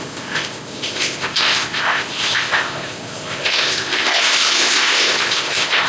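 Large flip-chart paper sheets rustling and crinkling as they are handled and flipped back over the easel pad, in short scrapes at first and loudest in one long sweep of paper about three and a half to five and a half seconds in.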